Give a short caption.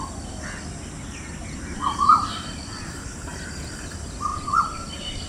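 Birds calling in woodland.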